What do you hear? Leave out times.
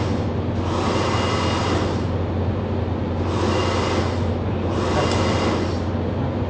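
A steady low machine hum.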